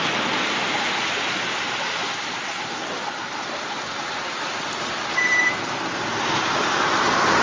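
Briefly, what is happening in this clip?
Road traffic passing nearby.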